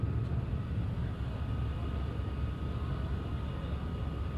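A ferry boat's engine running steadily with a low rumble, and a thin whine joining it about half a second in.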